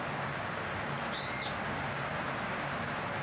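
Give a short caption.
Hot water pouring from a metal stovetop kettle into a mug, a steady hiss of water.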